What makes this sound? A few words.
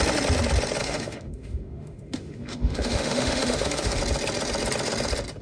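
sewing machine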